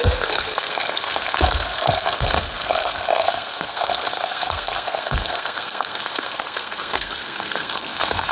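Freshly boiled water pouring from a Jetboil-style stove pot through the lid's spout into a steel mug, with scattered sharp raindrop taps around it.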